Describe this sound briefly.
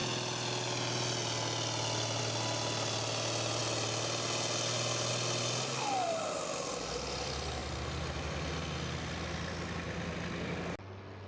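A pulling tractor's diesel engine running hard and steady under load.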